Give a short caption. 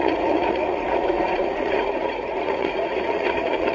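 Side-delivery hay rake rattling steadily as it is pulled through cut hay, close up: the clatter of its turning reel of spring tines and metal frame, with many small clicks throughout.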